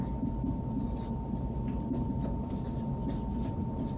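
Dry-erase marker writing on a whiteboard: a run of short, faint strokes as a word is written out.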